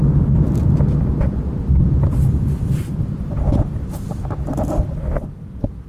Distant Thunder
Stereo recording in a farm on iPhone SE with Zoom iQ5 and HandyRec. App.
ambience, farm, field-recording, hong-kong, nature, thunder